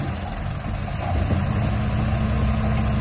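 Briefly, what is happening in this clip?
Diesel engine of heavy construction machinery running.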